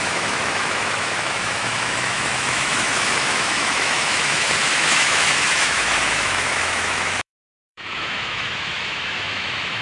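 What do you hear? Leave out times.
Heavy rain with car tyres splashing through water on a flooded road: a steady loud hiss that swells as a vehicle ploughs past.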